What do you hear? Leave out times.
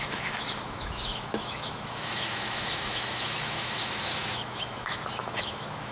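Handling noise from a PVC potato cannon with the camera mounted on it.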